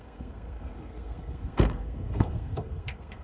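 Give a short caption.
Car door being handled as a rear door is opened.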